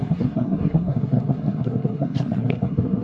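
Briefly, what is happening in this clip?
Power ice auger running steadily as it bores a hole through the ice, its motor under load throughout, with scattered scraping clicks of the blades and ice chips.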